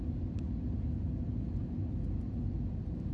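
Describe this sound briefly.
Cabin noise inside an Airbus A320neo on approach: the steady rumble of its CFM LEAP-1A turbofan engines and the airflow past the fuselage, with a steady low hum running through it.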